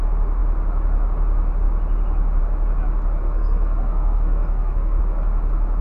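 Scania coach's diesel engine idling steadily, heard from inside the driver's cab as a low, even drone.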